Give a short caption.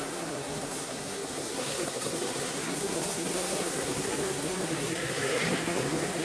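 BNSF freight train of tank cars rolling past on the tracks below, a steady rumble of steel wheels on rail.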